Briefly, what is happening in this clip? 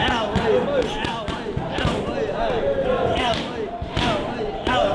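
Boxing gloves striking a trainer's hand-held pads during pad work: a string of sharp smacks at irregular intervals, with voices running underneath.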